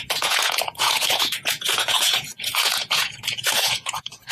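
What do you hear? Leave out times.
Scissors snipping through a crinkly plastic chocolate-bar wrapper, with the wrapper crackling as it is cut and handled in a string of short, irregular crackles and snips.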